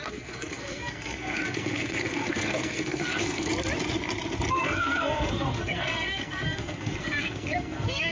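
Background chatter of people and children talking, with a sharp clack just after the start as the hinged panel on a quiz board is flipped up.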